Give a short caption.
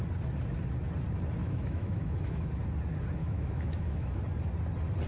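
Cabin noise inside a Boeing 787-8 rolling along the ground: a loud, steady low rumble from the airliner's engines and its wheels on the pavement.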